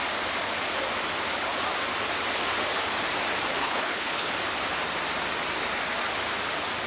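Steady rushing noise of surf breaking on the beach, with a faint low engine hum under it from the tracked launch tractor towing the lifeboat up the slipway.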